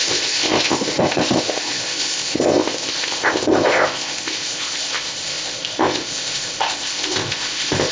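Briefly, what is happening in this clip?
Chopped onion and garlic sizzling in butter and olive oil in a frying pan.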